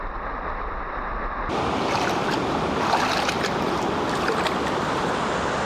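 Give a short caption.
Steady rush of fast-flowing water.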